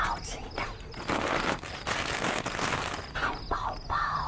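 Paper food wrappers rustling and crinkling as they are handled, in several bursts.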